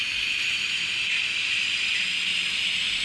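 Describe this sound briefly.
ZIMO MS500 sound decoder in a Fleischmann N-scale ÖBB 1010 electric locomotive, playing the prototype's running sound through its miniature speaker as the model drives along. It is a steady hiss with faint high tones slowly rising in pitch.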